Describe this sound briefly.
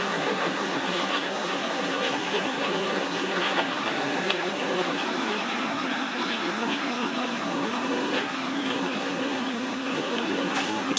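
Horizontal milling machine running, its disc gear cutter milling the teeth of a motorcycle rear sprocket under a stream of coolant.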